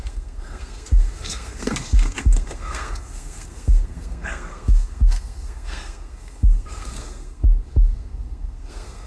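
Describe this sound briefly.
Heartbeat.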